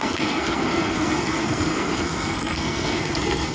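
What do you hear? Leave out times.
DYU A5 14-inch electric folding bike running on throttle alone: a faint steady motor hum over the rush of tyres on wet asphalt.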